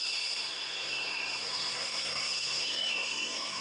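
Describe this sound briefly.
Sukhoi Su-30MKM's twin AL-31FP turbofan engines whining as the fighter taxis. Several high-pitched tones drift slowly in pitch over a steady rush of jet noise.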